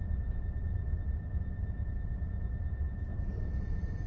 Saint-Maurice de Beynost, Express Regional Train.
Le TER Lyon-Ambérieu vers Saint-Maurice de Beynost.
Miribel, France